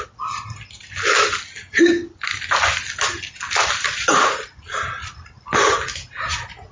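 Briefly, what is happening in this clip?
A man's hard exertion breathing.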